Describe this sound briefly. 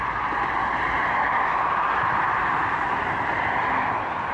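Steady outdoor noise of distant road traffic, swelling and easing slowly, with no clear bird calls standing out.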